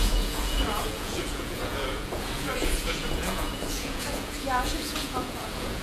haan, handleshof - haan, handelshof
im handelshof nachmittags
project: : resonanzen - neanderland - social ambiences/ listen to the people - in & outdoor nearfield recordings
21 April, 15:58